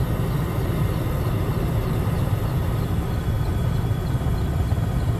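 Helicopter engine and rotor noise heard from inside the aircraft: a steady drone with a strong low hum.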